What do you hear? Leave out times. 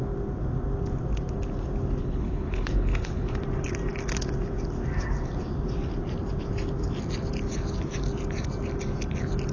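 A black-and-white cat crunching dry kibble, with many small crisp crunches at irregular intervals over a steady low hum.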